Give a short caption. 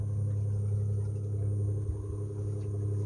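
Electric drive motor of a solar-powered boat humming steadily while cruising.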